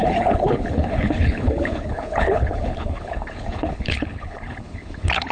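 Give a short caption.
Water rushing and bubbles gurgling around a GoPro Hero worn on a swimmer's chest underwater, heard through the camera's waterproof housing.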